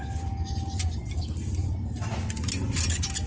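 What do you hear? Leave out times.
A flat blade scraping particles off the CRT picture tube around the anode cap in rapid strokes, cleaning away the dirt that let the high voltage arc.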